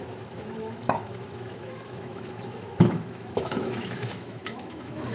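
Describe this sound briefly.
Chicken pieces frying in masala in a pan, sizzling steadily. A spoon knocks and scrapes against the pan now and then.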